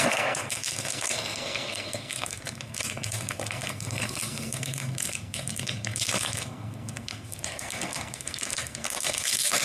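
Foil baseball card pack wrapper crinkling in the hands as it is torn open, in irregular crackles, with a short lull about seven seconds in and busier crackling near the end.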